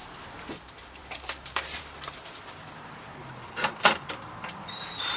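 Clicks and knocks of a cordless driver and its screwdriver bit being handled against the metal latch faceplate of a door lock, the loudest a few seconds in. Near the end the driver's electric motor starts to whine steadily.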